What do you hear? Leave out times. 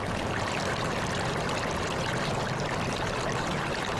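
Aquarium water trickling and splashing steadily, as from the tank's filter circulating the water, with a fine patter of small splashes.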